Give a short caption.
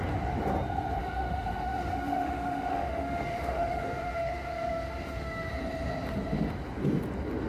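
Yokosuka Line electric commuter train running at speed, heard from inside the car: a steady whine over the rumble of the wheels on the rails. There are a few brief louder surges.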